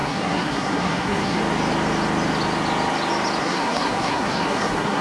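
A steady machine hum like an idling engine: a constant low drone made of several steady tones, with a faint rough hash above it.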